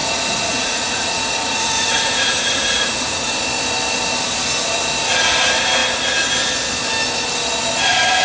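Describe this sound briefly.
Laguna 14|12 bandsaw running steadily.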